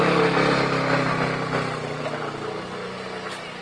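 Motor scooter engine pulling away and riding off, its sound fading steadily as it moves into the distance.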